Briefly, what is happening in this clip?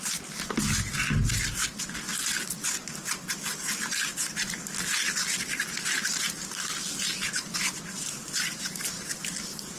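Slime being squished and stretched by hand, a steady run of small sticky crackles and pops.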